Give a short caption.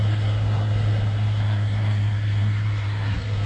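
Large diesel tractor engine running steadily, a constant low hum.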